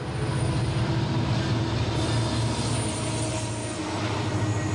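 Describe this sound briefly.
Union Pacific diesel freight train coming out of a tunnel and running close past.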